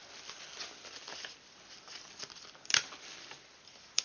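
Soft rustling and crinkling of eucalyptus foliage and stems as they are handled and pushed into the floral arrangement, with one sharp click about three seconds in.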